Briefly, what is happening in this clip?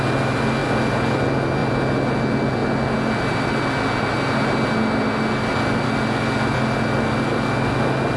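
Phoenix 2000 RC motor glider in flight, heard from its onboard camera: a steady rush of air over the microphone with a thin whine from the electric motor and propeller that drifts slightly in pitch.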